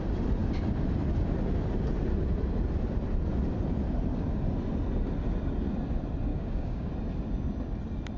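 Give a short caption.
Freight train cars rolling past, a steady rumble of wheels on rail with faint scattered clicks.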